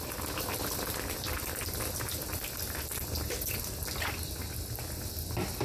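Soy-seasoned broth with chicken, shrimp and vegetables boiling hard in a pan, with a steady bubbling and many small pops. Two louder clicks come near the end.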